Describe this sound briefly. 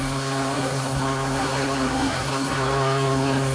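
Orbital sander running against the bare steel rear quarter panel of a car body: a steady hum that dips briefly a few times.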